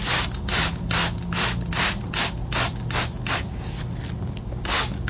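Spray bottle spraying the backs of houseplant leaves in quick hissing squirts, two to three a second. The squirts pause about two-thirds of the way in, then two more come near the end.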